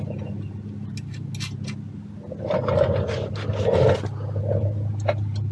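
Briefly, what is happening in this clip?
Scattered light metal clicks and clinks of bolts, nuts and hand tools being handled while fitting a tractor stabilizer bar, over a steady low hum.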